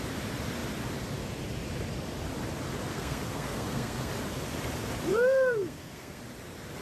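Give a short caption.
Steady rush of a fast mountain river and waterfall.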